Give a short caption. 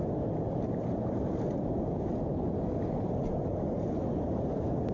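Steady wind noise buffeting the camera microphone, over ocean surf washing in.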